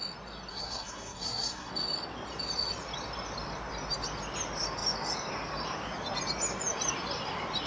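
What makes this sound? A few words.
crickets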